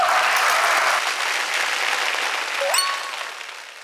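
Applause, slowly fading toward the end, with two brief rising tones heard over it, one near the start and one about three seconds in.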